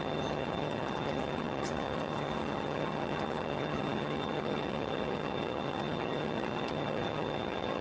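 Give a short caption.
Steady running noise of a standing passenger train at a station, with a constant high-pitched whine and a few faint clicks.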